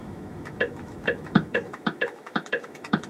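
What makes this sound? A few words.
remote control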